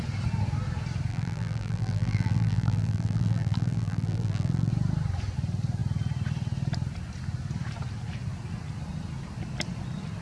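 A motor engine running with a low, steady rumble, loudest about halfway through and fading back about five and a half seconds in, with a few faint clicks over it.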